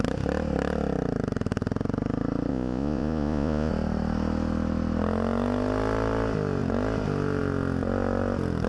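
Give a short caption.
Honda XR650L's air-cooled single-cylinder four-stroke engine under way.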